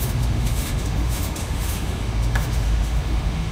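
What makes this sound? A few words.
tape feeder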